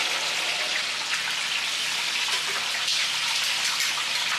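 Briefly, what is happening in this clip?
Hot oil sizzling steadily in a wide wok as oyster fritters and fish deep-fry, with faint scattered crackles through the hiss.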